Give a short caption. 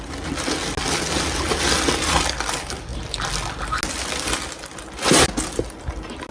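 Plastic parcel packaging crinkling and rustling as it is cut open with scissors and unwrapped by hand, with scattered small clicks.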